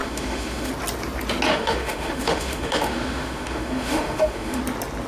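Light, irregular clicks and taps of small hard objects on a wooden tabletop soccer board, about half a dozen, most of them bunched in the middle.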